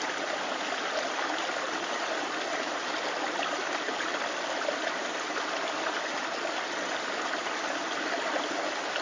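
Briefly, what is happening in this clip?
Shallow creek flowing steadily, with water splashing over rocks in small cascades into a pool.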